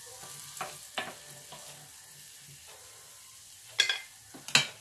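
Wooden spoon stirring diced onion in melting butter in a stainless-steel Saladmaster electric skillet, over a light sizzle. A few sharp knocks of the spoon come about a second in and again near the end.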